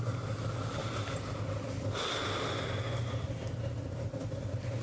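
Steady low hum of room tone, with one short breathy rush about two seconds in.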